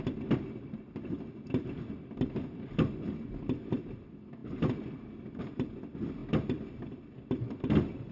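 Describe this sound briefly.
Fireworks going off all around.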